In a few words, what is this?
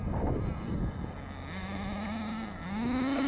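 RC car engine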